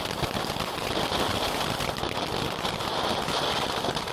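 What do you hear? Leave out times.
Category 1 ground fountains spraying sparks with a dense crackle.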